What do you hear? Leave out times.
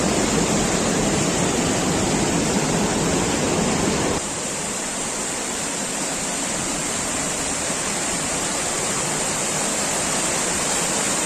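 Mountain stream rushing over boulders in a small waterfall: a loud, steady roar of white water.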